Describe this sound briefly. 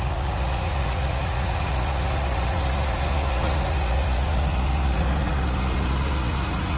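John Deere 2210 sub-compact tractor's diesel engine running steadily.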